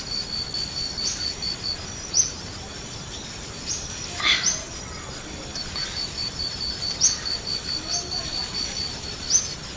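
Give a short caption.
Crickets and other insects chirping.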